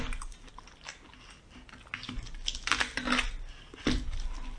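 Large kitchen knife cutting and prying into a roasted lamb head on a plastic cutting board: crunching through crisp skin and bone in short bursts, with a sharp knock at the start and more crunching in the middle and near the end.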